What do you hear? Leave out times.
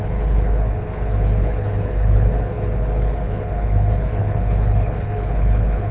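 Danube river cruise boat under way, heard on board.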